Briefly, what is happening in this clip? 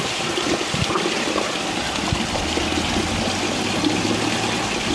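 Steady rushing of running water, like a nearby stream.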